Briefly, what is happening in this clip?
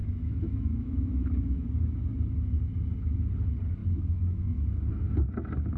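Suzuki Samurai's four-cylinder engine running at low revs as the 4x4 crawls along a rough dirt track, its pitch rising and falling a little with the throttle over a heavy low rumble. A few brief knocks come through along the way.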